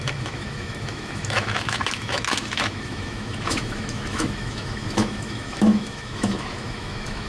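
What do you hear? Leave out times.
Kitchen tap running into a stainless steel sink while a cooked Dungeness crab is pulled apart by hand under the stream, with sharp cracks and snaps of shell scattered through it.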